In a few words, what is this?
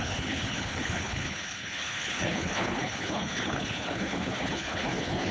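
jet engine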